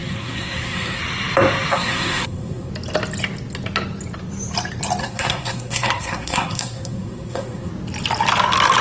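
Liquid dripping and splashing, with a sharp click about one and a half seconds in and a louder splashing swell near the end.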